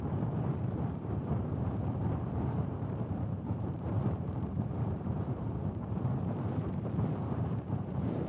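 Steady low wind rumble on a helmet camera's microphone while riding a BMW R 1250 GS Adventure motorcycle along a gravel road, with the bike's engine and tyre noise mixed in.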